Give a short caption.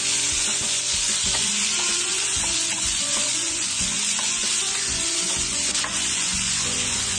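Spices, garlic, ginger, shallots and tomatoes frying in oil in a nonstick kadai, sizzling steadily while a wooden spatula stirs them.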